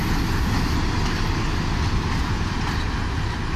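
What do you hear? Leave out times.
Diesel locomotive hauling hopper wagons past on the track, engine running and wheels rolling, growing louder as it approaches.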